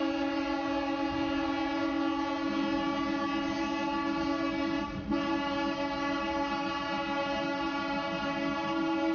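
Train locomotive's horn sounded in one long continuous blast, breaking off for a moment about five seconds in, over the rumble of the train rolling into the station.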